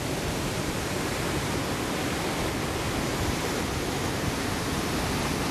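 Waterfall in heavy flow: a steady, unbroken rush of falling water, deep rumble and hiss together.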